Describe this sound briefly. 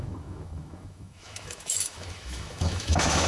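Scattered clicks and knocks of handling.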